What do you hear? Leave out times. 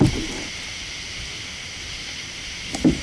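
Handling noise from fishing gear on a plastic kayak.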